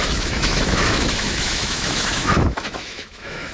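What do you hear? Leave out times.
Wind rushing over the camera microphone as a Meta HT hardtail mountain bike descends a rocky trail, with tyres rumbling and the bike knocking and rattling over rocks.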